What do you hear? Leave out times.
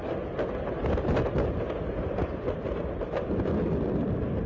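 Severe thunderstorm: strong wind buffeting the phone's microphone with heavy driving rain. It makes a loud, constant rushing noise with an uneven low rumble and many crackling pops throughout.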